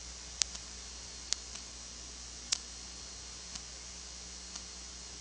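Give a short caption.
Steady recording noise, a low hum under a hiss.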